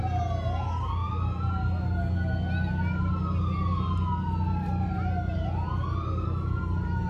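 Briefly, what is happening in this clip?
Fire truck sirens wailing in a parade, several at once and out of step.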